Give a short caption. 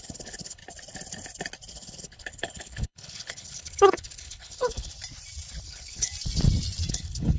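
Rusty two-stroke engine parts being cleaned in a pan of solvent.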